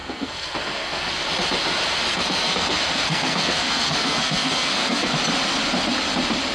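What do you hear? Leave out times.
Noto Railway diesel railcar passing by, its wheels clicking over the rail joints.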